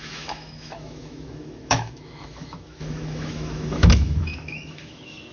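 Wooden interior door with a metal knob being handled: a sharp click about one and a half seconds in, then a heavier thump a couple of seconds later over a low steady hum.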